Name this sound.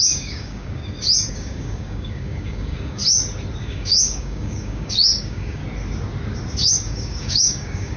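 bird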